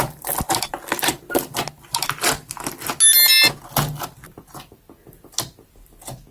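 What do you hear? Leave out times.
Slime with small beads and sequins mixed through, kneaded and stretched by hand: a dense run of sticky crackles and pops.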